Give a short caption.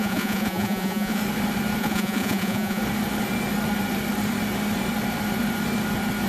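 Belt grinder running steadily, a constant motor hum with a high whine over it, as a thin steel chef's knife blade is ground against the belt to cut its edge bevels. It starts and stops abruptly.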